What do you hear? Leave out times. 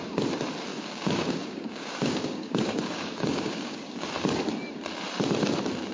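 Fireworks display.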